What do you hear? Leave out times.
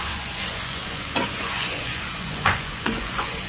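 A steel spoon stirring chicken and potato pieces around a sizzling frying pan, with irregular scrapes and knocks of the spoon against the pan over a steady sizzle, as freshly added spice powders fry in with the meat.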